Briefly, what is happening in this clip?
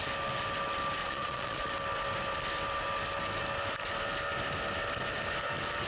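BMW motorcycle engine running at steady highway speed, its note drifting a little with the throttle, under loud steady wind and wet-road noise on the bike-mounted microphone.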